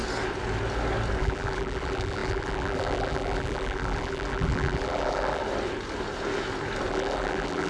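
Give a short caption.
Bicycle rolling along a paved road: wind rumbling over the microphone and tyre noise on asphalt, with a steady humming drone throughout.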